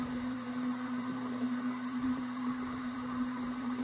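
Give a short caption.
Heat gun running steadily, a constant motor hum with a hiss of blown air, used to soften the tail light's sealant so the housing can be opened. A few light clicks and taps from prying at the housing sound over it.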